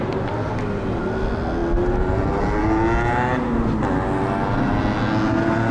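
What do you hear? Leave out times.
A car's engine and tyres on a street, its engine pitch rising and falling.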